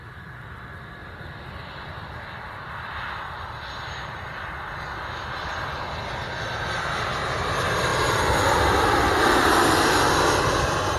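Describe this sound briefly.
Jet airliner on approach.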